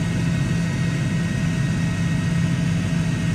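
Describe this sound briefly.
Steady low hum and hiss on a fire radio channel between transmissions, with no voice.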